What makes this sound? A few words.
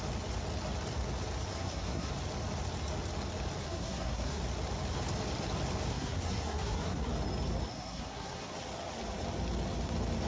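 boat engine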